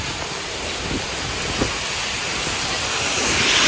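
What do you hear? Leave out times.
A steady rush of wind and heavy rain.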